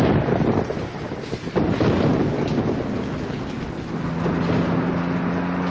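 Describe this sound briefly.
Thunderstorm on a film soundtrack.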